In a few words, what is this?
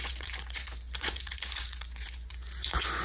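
foil wrapper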